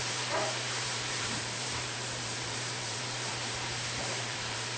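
Chicken and vegetables sizzling steadily in a hot frying pan as a spoon stirs them, with a couple of faint scrapes of the spoon early in.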